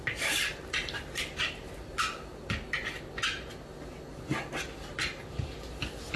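Chef's knife slicing raw chicken breast into strips on a plastic cutting board: short, irregular scraping strokes of the blade against the board, about two a second.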